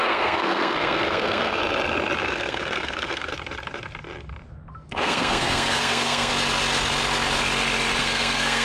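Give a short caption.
Craftsman reciprocating saw cutting a steel exhaust pipe beside the muffler, its motor running steadily with the blade rasping through the metal.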